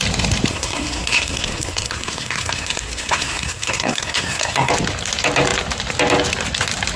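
A burning waste shed crackling, with many sharp cracks and pops. A few louder short pitched sounds come between about three and a half and six seconds in.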